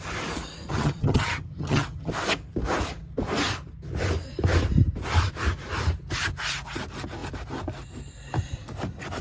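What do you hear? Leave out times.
A microfibre cloth rubbed by hand over a van's carpet and plastic trim: a run of irregular scrubbing swipes with short pauses between them.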